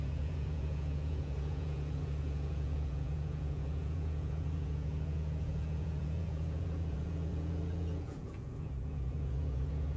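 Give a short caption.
International 9300 heavy truck's diesel engine running steadily under load.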